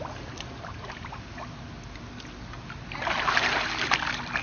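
Muffled underwater sound through a submerged phone microphone, a low rumble with faint clicks. About three seconds in, a burst of pool water splashing as the baby is lifted out of the water.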